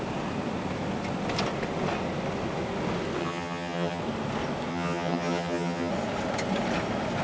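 Steady engine and tyre noise of a car driving, heard from inside the cabin.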